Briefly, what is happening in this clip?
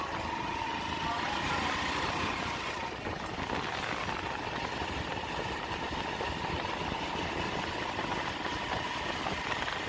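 Steady engine and road noise of a vehicle driving along a village road, heard from on board, with a low rumble and a faint held whine.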